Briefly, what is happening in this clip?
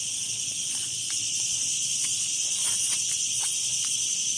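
A steady, high-pitched outdoor insect chorus drones throughout.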